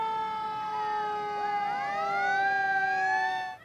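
Fire truck horns blowing one long steady chord while the truck's siren winds up, rising in pitch through the middle. It cuts off abruptly near the end.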